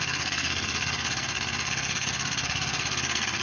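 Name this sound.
engine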